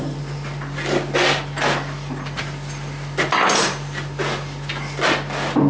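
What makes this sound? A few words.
power drill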